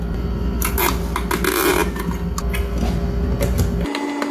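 Hands handling an Amiga 4000 power supply's metal case and circuit board: scattered light clicks and clinks, with a short rustling scrape about two seconds in, over a low steady hum.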